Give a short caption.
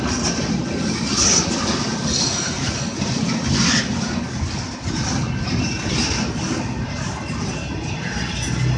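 Canadian Pacific freight train's double-stacked container well cars rolling past at speed: a steady rumble and clatter of steel wheels on the rails.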